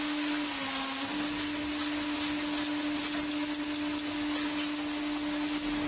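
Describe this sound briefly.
Electric woodworking power tool running with a steady whine over the hiss of cutting wood.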